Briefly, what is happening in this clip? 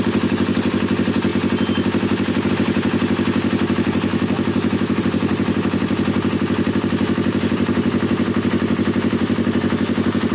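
Concrete mixer's engine running steadily at a constant speed, with a fast, even pulse and a little clatter.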